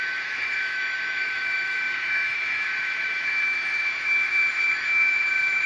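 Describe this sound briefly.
ESU sound decoders in N scale model diesel locomotives playing a steady diesel engine drone with a high whine through their tiny speakers, thin and without bass.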